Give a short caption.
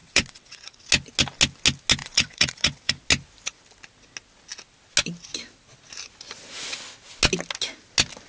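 A thin metal pick tapping and scraping at damp rock around embedded agate stones, in bursts of quick, sharp clicking taps with short pauses between them.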